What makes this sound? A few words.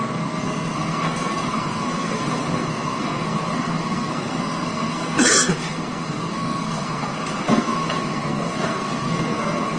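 machine hum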